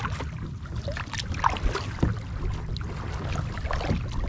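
Water splashing and lapping against a kayak hull as it moves across the lake, with a few short sharp knocks and splashes over a steady low rumble.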